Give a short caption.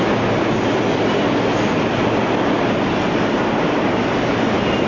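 New York City subway car running between stations, heard from inside the car: loud, steady rumble and rattle of wheels on rail, with a low steady hum underneath.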